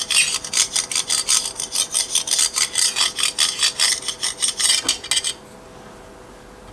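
A small metal bar scraped quickly back and forth across laser-engraved grooves on a stainless steel plate, chattering as it catches in the engraved lines; the sound shows how deeply the 10 W diode laser has marked the steel. The scraping stops about five and a half seconds in.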